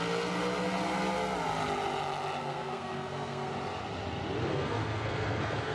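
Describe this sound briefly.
Drag race cars' engines running loud at full throttle down the strip.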